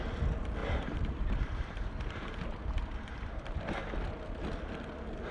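Wind buffeting the microphone of a camera riding on a moving bicycle, a steady low rumble with a few faint swells.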